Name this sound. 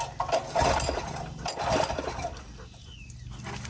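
small engine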